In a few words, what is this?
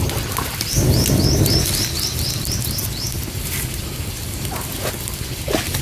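rustling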